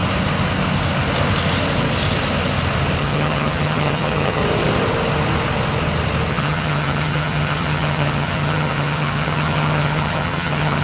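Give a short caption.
Duramax 6.6-litre V8 turbo-diesel idling steadily.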